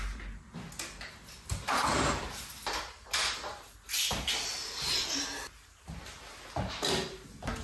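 Apartment front door being handled and shut: a run of separate knocks and clunks, the loudest about two seconds in.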